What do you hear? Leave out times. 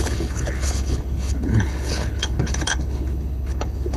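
Irregular metallic clicks and clinks of a gloved hand and tools working among parts in a car's engine bay, over a steady low hum.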